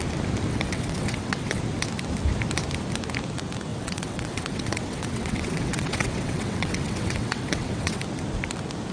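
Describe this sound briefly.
Wood campfire crackling steadily with frequent sharp pops and snaps.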